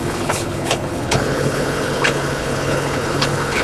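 Several light, sharp clicks, about five spread over four seconds, over a low steady hum in a car cabin. The hum comes in about a second in and stops just before the end.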